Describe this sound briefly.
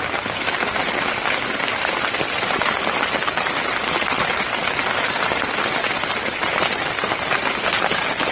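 Rain pattering steadily.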